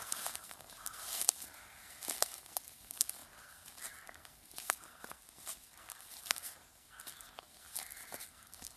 Soundscapes > Nature
A recording of me walking over twigs, leaves and branches outdoors.